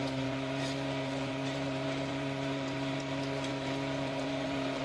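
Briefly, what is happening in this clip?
Electric motor of a combination jointer-planer running steadily, driving the side-mounted horizontal boring chuck as the bit cuts into a wooden board.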